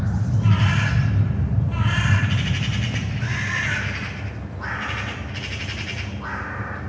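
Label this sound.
crow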